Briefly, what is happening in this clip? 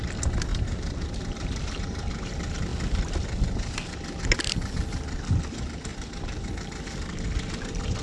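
Small boat's outboard motor idling steadily.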